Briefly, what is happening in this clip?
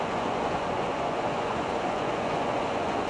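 Steady road and wind noise of a 1985 Hobby 600 motorhome on a Fiat Ducato base cruising at about 86 km/h, an even rushing hiss at constant level.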